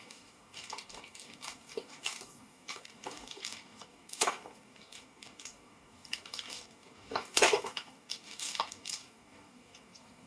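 Stiff packaging being forced and broken open by hand: an irregular series of cracks and crackles, the loudest burst about three-quarters of the way through.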